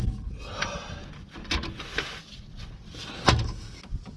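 Sharp metallic clicks and clunks of a wrench and 14 mm hex bit being fitted to and worked on a rear differential fill plug, with the loudest knock about three and a half seconds in.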